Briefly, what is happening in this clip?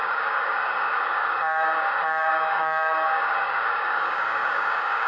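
MTH HO-scale PRR GG1 model locomotive's DCS onboard sound system through its small speaker: a steady electric-locomotive running hum.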